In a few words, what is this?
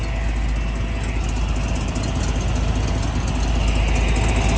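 truck engine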